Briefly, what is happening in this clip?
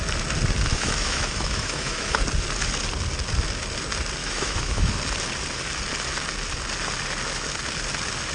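An off-road skateboard's big air-filled wheels rolling steadily over a gravel path.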